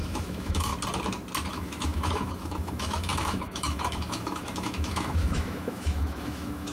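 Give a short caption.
Typing on a computer keyboard.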